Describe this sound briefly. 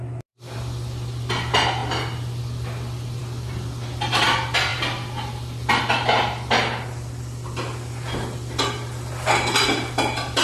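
Clinks and knocks of a plate and utensils as whole fish are dredged in flour.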